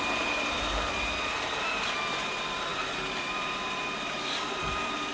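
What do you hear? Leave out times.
LG Hom-Bot robot vacuum running: a steady whir from its suction motor and brushes, with several constant high whining tones and a few light ticks.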